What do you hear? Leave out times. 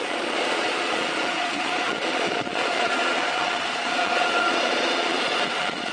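ICE 3 high-speed train passing over a level crossing.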